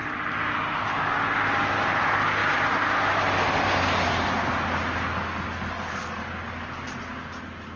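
A passing motor vehicle, growing louder to a peak about three seconds in and then slowly fading away.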